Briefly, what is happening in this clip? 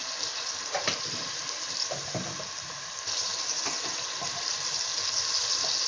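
Onion, tomato, green chilli and ginger-garlic paste sizzling as they fry in oil in a metal pot: the masala base for a daal tadka.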